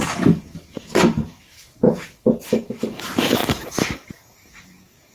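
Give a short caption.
Irregular knocks and clanks from workshop handling.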